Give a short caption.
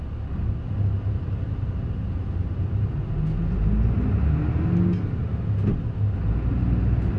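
Diesel engine of a Mitsubishi Fuso KK-MK27HM midi bus heard from inside the bus, running steadily at low revs.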